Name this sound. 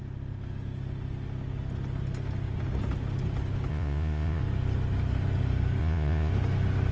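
utility vehicle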